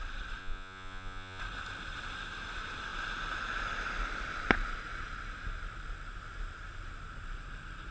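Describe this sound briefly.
Water lapping and splashing close around a wading angler, a steady watery hiss.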